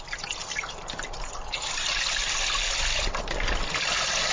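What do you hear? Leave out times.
Chicken stock poured from a carton into a metal pot.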